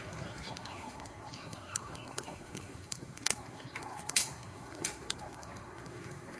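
Chickens clucking and small birds chirping, with runs of short falling chirps, under a few sharp cracks from the burning firewood.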